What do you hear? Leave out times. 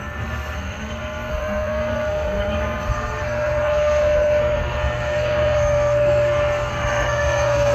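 64 mm electric ducted fan of a scratch-built RC F-117 jet flying overhead: a steady whine that drifts slightly up and down in pitch as it passes, with a low rumble underneath.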